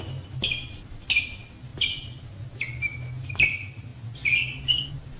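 Shoes squeaking on a floor with each dance step: a short, high, slightly falling squeak with a light tap about every two-thirds of a second, over a low steady hum.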